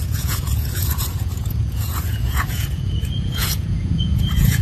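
Macaques biting and chewing into whole ripe mangoes: scattered soft crunching and scraping of teeth on mango skin and flesh, the loudest bite about three and a half seconds in.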